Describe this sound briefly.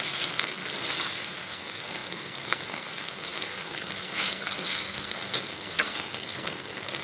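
Eggplant and minced pork sizzling steadily as they are stir-fried in a stainless steel pan with wooden chopsticks, with a few sharp clicks along the way.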